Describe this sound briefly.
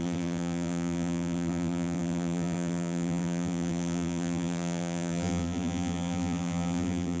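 Small engine driving a concrete needle vibrator, running steadily while the poker consolidates freshly poured raft concrete.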